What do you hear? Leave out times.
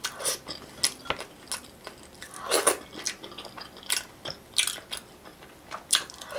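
Close-up eating sounds: chewing and crunching on fried fish eaten by hand, with many short sharp clicks from the mouth and food throughout.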